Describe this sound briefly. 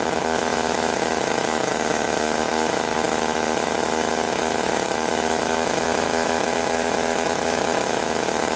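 Small see-through Wankel rotary engine running at high, steady revs, giving a buzzing, even tone.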